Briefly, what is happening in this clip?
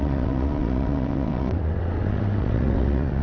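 ATV engine running at a steady speed while the quad is ridden along a dirt track.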